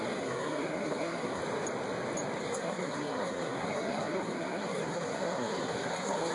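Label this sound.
ocean surf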